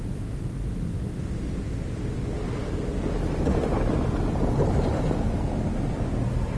Berlin: Vermessungspunkt Friedel- / Pflügerstraße - Klangvermessung Kreuzkölln ::: 29.12.2010 ::: 16:37
29 December, ~17:00